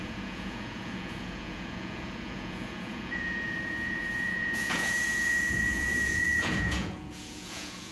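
Stockholm metro C14 car's door-closing warning: a steady single high tone sounds for a few seconds over the low hum of the standing train. The sliding doors knock once about five seconds in, then shut with a loud bang near seven seconds, where the tone stops.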